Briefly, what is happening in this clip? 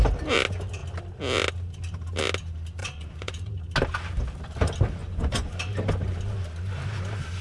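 Scattered knocks, scrapes and metallic rattles as occupants climb out of a Can-Am Maverick X3 side-by-side lying on its side after a rollover, over a low steady hum.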